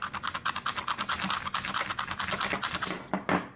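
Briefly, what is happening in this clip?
A metal tool scraped hard against a rough stone, presented as pink diamond rough, in a scratch test of its hardness.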